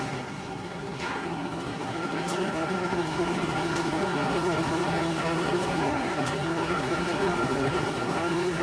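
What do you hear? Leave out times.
Forging machinery running with a steady drone.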